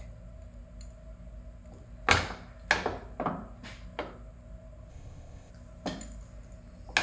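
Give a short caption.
Sharp knocks and clacks as a solid rubber tire is pried and worked onto an electric scooter's hub-motor wheel rim.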